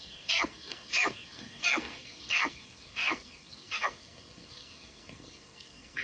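Black francolin (Sindhi teetar) calling: a run of seven sharp notes, each falling steeply in pitch, about one every two-thirds of a second, then a pause and one more note near the end.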